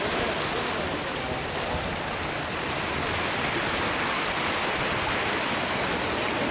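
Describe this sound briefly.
Small waves washing over a rocky shoreline.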